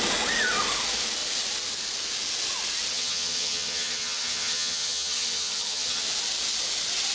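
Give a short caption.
Steam locomotive rolling slowly past with steam escaping at the cylinders: a steady hiss with no clear puffing beat.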